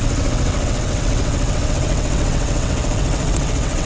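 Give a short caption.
A sailboat's inboard auxiliary engine running steadily under way, an even low hum that does not change in pitch.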